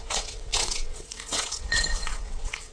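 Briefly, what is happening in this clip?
Brush spreading thick gel over a mannequin's plastic face: sticky, wet crackles and clicks at an irregular pace, with a few light clinks.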